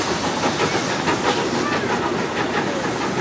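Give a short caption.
DSB class F steam tank locomotive No. 654 passing with its coach: steam hissing and wheels clicking over the rail joints, fading slowly as the train moves away.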